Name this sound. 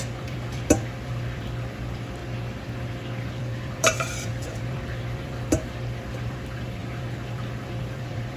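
utensil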